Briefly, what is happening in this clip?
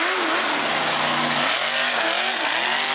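Mega truck's engine revving hard as it races on a dirt course.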